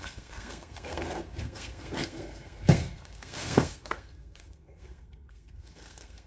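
Clothes and fabric rustling as they are handled over an open suitcase, with two sharp knocks about two and a half and three and a half seconds in.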